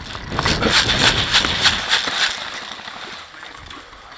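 Running footsteps crunching through dry leaf litter, a quick string of steps loudest in the first couple of seconds and then easing off.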